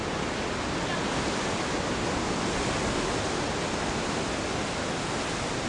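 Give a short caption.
Ocean surf washing and breaking over shoreline rocks.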